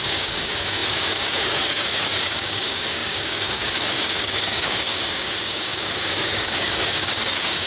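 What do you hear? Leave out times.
Compressed-air paint spray gun hissing as it sprays paint.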